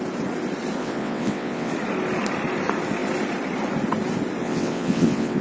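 Steady rushing wind noise on a phone microphone outdoors, with a faint steady hum underneath.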